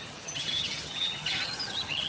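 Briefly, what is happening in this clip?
Birds chirping.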